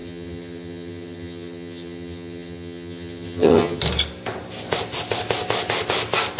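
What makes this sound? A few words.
milling machine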